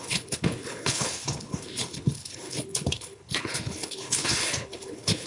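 Hands kneading a stiff flour dough in a stainless steel mixing bowl: irregular soft squishes and rustles with occasional sharp knocks.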